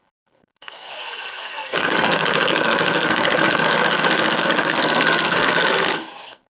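Milwaukee cordless impact driver driving a pocket hole screw into oak. The motor whines up about half a second in, then the hammer mechanism rattles rapidly for about four seconds before the motor winds down. The screw is stripping the wood and spinning in place.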